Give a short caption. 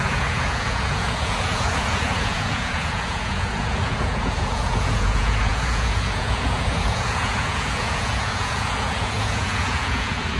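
Road traffic driving past on wet pavement: a steady hiss of tyres on the wet road with low engine rumble.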